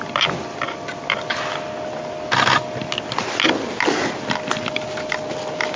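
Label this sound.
camera shutter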